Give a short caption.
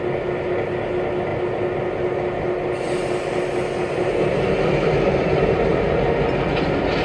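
Two EMD SD9 diesel locomotives, each with a V16 two-stroke 567 engine, running as they slowly pull a string of tank cars, with a steady drone and the rumble of wheels on rail.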